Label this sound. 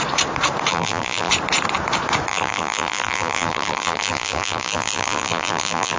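ferro rod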